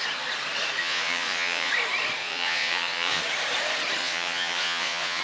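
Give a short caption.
A pack of brushless electric radio-controlled off-road cars racing together: many high motor whines overlapping with tyre noise from the track, a steady, dense sound with no single car standing out.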